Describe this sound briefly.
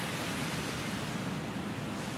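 Ocean surf breaking on a rocky shoreline.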